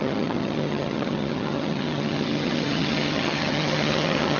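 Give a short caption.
Road traffic on a wet road.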